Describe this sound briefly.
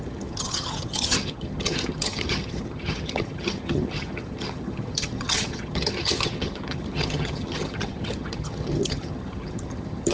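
A person chewing Lay's potato chips close to a microphone: irregular crisp crunches throughout, with a few louder bites.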